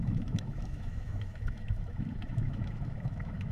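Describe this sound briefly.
Muffled underwater rumble of a scuba diver's exhaled regulator bubbles, heard through a camera housing.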